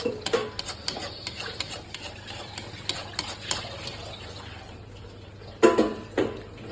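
A metal spatula stirring thick, saucy pasta in a kadhai, scraping and clicking against the pan with wet squelches of the sauce, and two louder strokes near the end.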